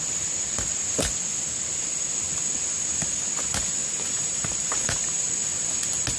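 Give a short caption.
Steady high-pitched drone of insects, crickets or cicadas.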